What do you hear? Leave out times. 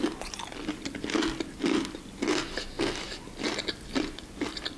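A person chewing a mouthful of breaded chicken strip.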